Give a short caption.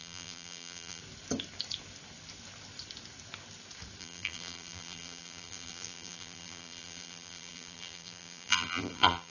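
Breaded sausage-and-cheese skewers sizzling steadily in hot oil in a frying pan, with fine crackling throughout.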